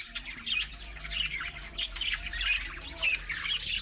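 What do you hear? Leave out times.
A flock of budgerigars chattering and chirping together, many birds calling over one another without pause in a dense stream of short, rapid calls.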